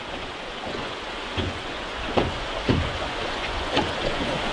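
River water rushing steadily around a drifting boat's hull, with a few short knocks scattered through the middle.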